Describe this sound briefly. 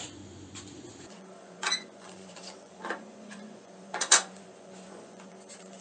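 Eggs being set one at a time into a refrigerator door's plastic egg rack: light, irregular clicks of eggshell on plastic, with soft handling of the cardboard egg carton.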